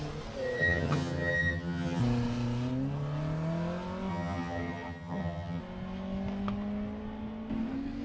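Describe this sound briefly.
Rally car engine revving hard.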